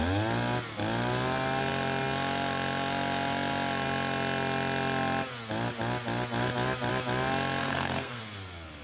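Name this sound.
brushcutter engine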